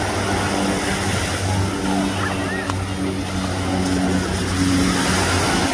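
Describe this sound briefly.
A boat engine running steady, its pitch shifting a little now and then, over small waves washing onto the sand and wind on the microphone.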